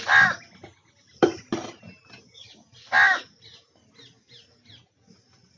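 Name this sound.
crow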